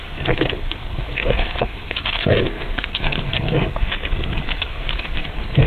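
Underwater reef ambience: a steady crackle of many small sharp clicks, typical of snapping shrimp, with a few short low gurgles.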